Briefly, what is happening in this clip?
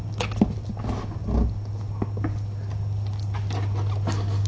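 Steady low hum, with scattered light clicks and taps from kittens eating wet food off a plate and moving about on a hard floor.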